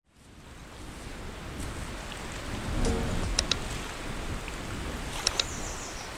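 Steady rushing sound of waves washing on a shore, fading in from silence over the first second, with a few short high-pitched sounds about halfway through and again near the end.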